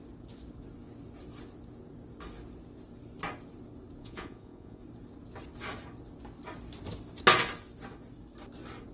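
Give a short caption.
Tortilla chip scoops being set down one by one on parchment-lined metal baking trays: scattered light taps and paper rustles.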